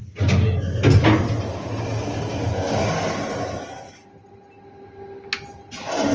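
Schindler 5400 AP traction elevator car: a few clicks, then the rumble of its sliding doors moving. After that comes a quieter stretch with a faint steady hum, a sharp car-button click about five seconds in, and the rumbling noise starting up again.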